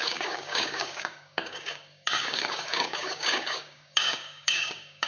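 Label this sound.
spatula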